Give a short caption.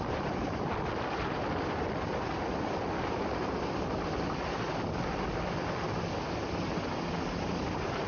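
Steady wind rushing over the microphone of a moving electric scooter, mixed with tyre and traffic noise on the wet road.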